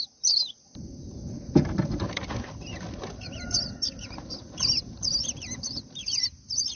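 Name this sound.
bird chicks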